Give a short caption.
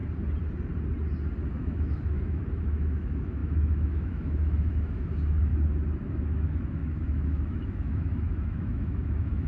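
Wind rumbling on the microphone in the open air by the sea.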